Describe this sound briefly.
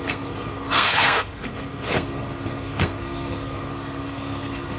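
MIG welder tacking steel: about four short crackling bursts.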